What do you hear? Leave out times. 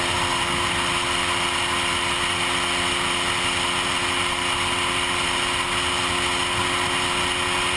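Lambretta scooter with a Rayspeed Rapido 225 two-stroke kit cruising at a steady speed, its engine note holding even, with wind and road noise over a helmet-mounted microphone. The owner reckons the tune runs slightly rich as it comes onto the power jet, with a small misfire.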